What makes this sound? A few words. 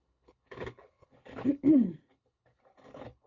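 scissors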